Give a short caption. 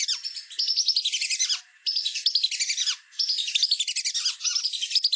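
Lesser whistling ducks calling.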